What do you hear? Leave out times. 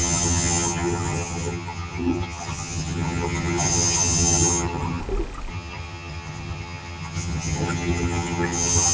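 Scuba regulator breathing underwater.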